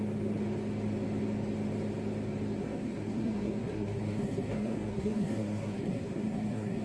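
Steady electric hum of the over-the-range microwave's vent fan running above the stove, with small sausages sizzling in griddle pans underneath.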